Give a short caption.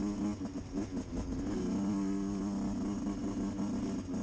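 Suzuki RM125 two-stroke dirt bike engine under way.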